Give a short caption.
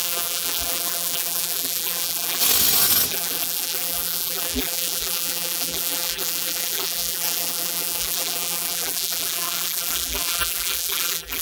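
Electric arc welder laying a bead around a stuck bearing race to heat it loose, a steady crackling hiss.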